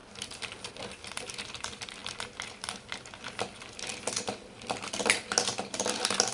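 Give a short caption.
Hand-cranked wooden marble run in motion: the crank turns the wooden gears that lift the marbles, and marbles roll and drop along the wooden track, giving a dense, uneven clatter of clicks and clacks.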